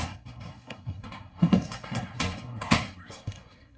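Craft supplies and paper packaging being handled on a table: a string of irregular taps, knocks and rustles.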